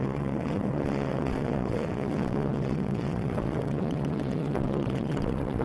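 Air-raid sound: a steady heavy rumble with faint scattered crackles.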